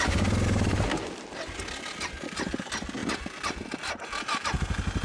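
Suzuki dirt bike engine revving for about a second as the pontoon-fitted bike rolls into the water. The note then drops away to a weak, uneven putter before the firing pulses build up again near the end. The engine is bogging down, close to stalling, on entering the water, which the rider puts down to the cold or to his easing off the throttle.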